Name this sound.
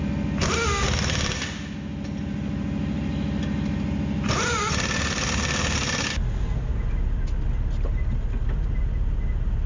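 impact wrench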